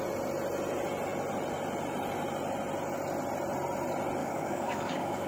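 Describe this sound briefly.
Diesel engines of a JCB 3DX backhoe loader and a John Deere 50 HP tractor running steadily with an even low drone, with a few faint knocks.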